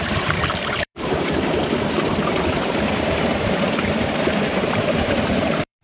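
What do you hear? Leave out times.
Water trickling from a metal pipe spout and splashing into a stone fountain trough, a steady patter of small splashes. After a brief cut, a thin stream of water runs steadily into a small pool.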